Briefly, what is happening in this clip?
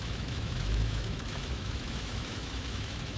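Heavy rain falling on a car's roof and windscreen, heard from inside the cabin as a steady hiss with scattered drop ticks, over a steady low rumble from the car in traffic.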